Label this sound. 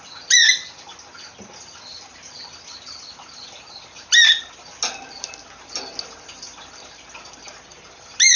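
cockatiel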